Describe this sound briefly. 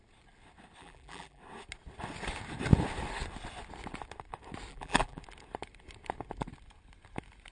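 Handling noise.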